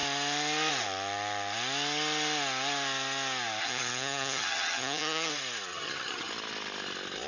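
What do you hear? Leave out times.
1987 Husqvarna 50 Special two-stroke chainsaw at full throttle, cutting into a tree trunk, its pitch wavering as the chain loads in the wood.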